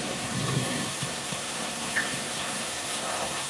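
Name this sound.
frying masala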